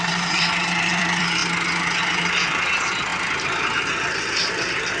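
Massey Ferguson 385 tractor's four-cylinder diesel engine running steadily as the tractor crawls through a muddy ditch.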